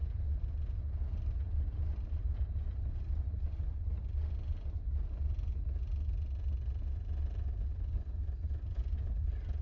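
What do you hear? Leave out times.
Storm-force wind buffeting the microphone on the open deck of a ferry underway: a loud, steady low rumble that flutters unevenly, with a lighter rushing of wind and sea above it.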